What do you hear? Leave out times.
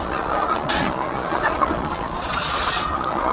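Chickens clucking in a flock, with four short bursts of hiss-like rustling noise.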